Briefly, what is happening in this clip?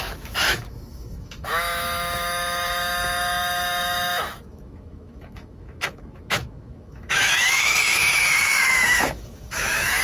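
Electric motors and gearboxes of a radio-controlled toy wheel loader whining in stop-start bursts as it drives and works its bucket. Some bursts are short.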